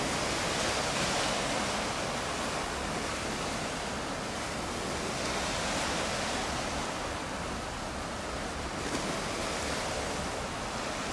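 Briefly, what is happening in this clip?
Steady wash of sea waves and wind.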